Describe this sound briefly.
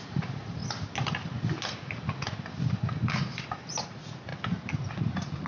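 Field hockey sticks striking balls on an artificial turf pitch.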